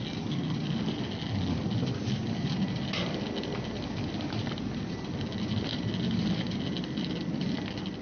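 Wire shopping cart rolling over a tiled supermarket floor, a steady rattle of wheels and basket, with two sharp clacks, one about two and a half seconds in and one near the end.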